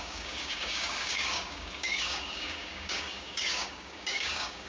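Steel spatula stirring paneer and thick masala in a steel kadai over a steady sizzle, with about five sharp scraping strokes of metal against the pan.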